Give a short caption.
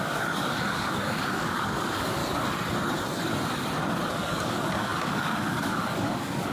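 Propane roofing torch burning steadily, heating rolled torch-down roofing membrane.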